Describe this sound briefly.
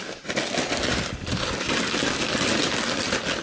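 Clear plastic bag crinkling and rustling as it is pulled open by hand and LEGO minifigure foil packets are slid out of it, a dense run of small crackles.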